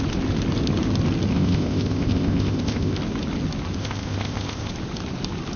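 Low rolling rumble of fireworks bursts echoing and slowly fading at the end of a wide starmine barrage, with scattered sharp ticks and crackles over it.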